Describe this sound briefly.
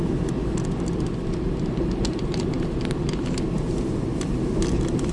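Steady engine and tyre road noise inside a moving car, picked up by a dashboard camera.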